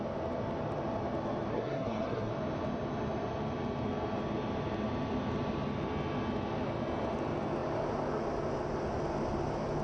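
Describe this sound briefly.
F-16 fighter's jet engine heard from inside the cockpit during the takeoff run and climb-out.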